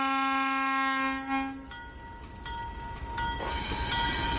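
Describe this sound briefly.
Alco S-6 diesel switcher moving at walking pace.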